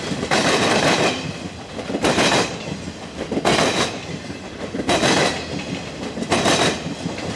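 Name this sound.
freight train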